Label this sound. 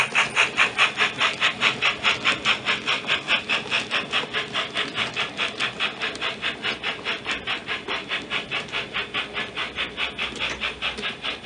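model steam locomotive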